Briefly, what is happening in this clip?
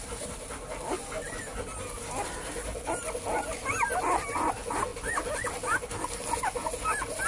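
Cane Corso puppies whimpering and squeaking in a pile.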